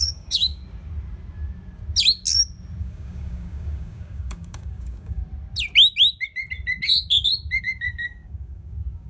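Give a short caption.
Orange-headed thrush (anis merah) singing loudly.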